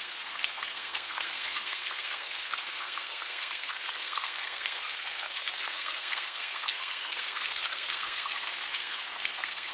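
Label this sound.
waterfall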